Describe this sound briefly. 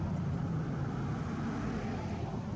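Motor vehicle passing.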